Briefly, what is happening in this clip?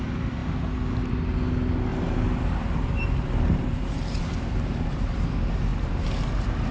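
Case 150 tractor's diesel engine working steadily under load, pulling a Lemken five-furrow plough through the soil.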